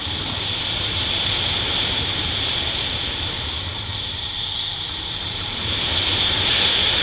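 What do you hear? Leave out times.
Honda Nighthawk 750 motorcycle under way.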